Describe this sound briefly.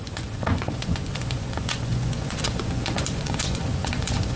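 Apple Pencil tip tapping and stroking on an iPad Pro's glass screen: faint, irregular clicks and light scratches over a low steady hum.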